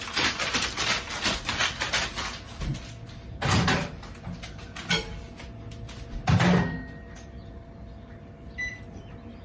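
A snack packet shaken hard, a quick run of rustling rattles, then a microwave oven door clunking open about four seconds in and banging shut just before seven seconds, the loudest sound. Near the end comes a single short keypad beep.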